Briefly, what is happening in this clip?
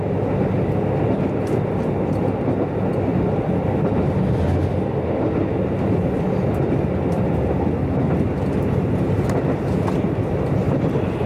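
Steady running noise heard inside the cabin of a KiHa 185 series diesel railcar at speed: a low, even rumble of engine and wheels on rail, with scattered light clicks throughout.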